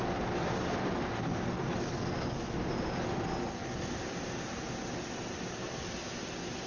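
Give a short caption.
Okuma MC-50H horizontal machining center running under power: a steady, loud hiss with a hum of several steady tones.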